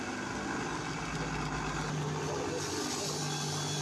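Electric bench grinder running steadily, with a small metal part held against its spinning wheel: a constant motor hum with a hiss from the wheel.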